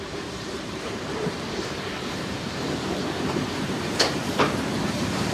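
Steam train led by DR class 03.10 locomotive 03 1010 running along the track towards the listener, its running noise growing steadily louder. Two sharp clicks come close together about three and a half seconds in.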